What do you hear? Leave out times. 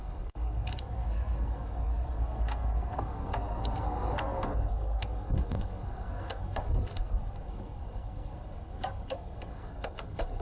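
Scattered metallic clicks and clinks of hand tools and engine parts being handled.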